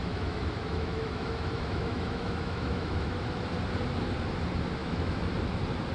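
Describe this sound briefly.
Montreal Metro MR-63 rubber-tyred subway train running through a tunnel, heard from inside the car: a steady rush of running noise with a motor whine that rises slowly in pitch as the train gathers speed.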